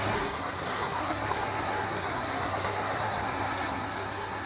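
A heavy vehicle's engine running steadily, a low hum under a broad even rumble, fading out near the end.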